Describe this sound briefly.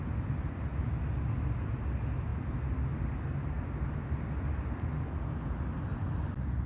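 Steady low rumbling outdoor background noise.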